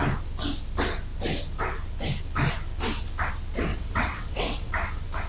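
Hard, rhythmic breathing of someone exercising, about two to three strokes a second, over a steady low hum.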